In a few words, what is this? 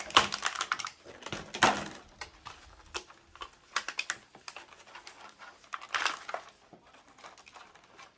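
doll packaging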